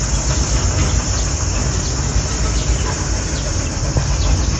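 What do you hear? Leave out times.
Insects chirring in a steady, high, unbroken drone, over a low rumble.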